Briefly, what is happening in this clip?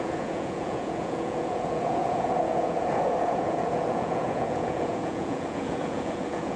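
Tokyu 8500 series commuter train running, heard from inside a passenger car.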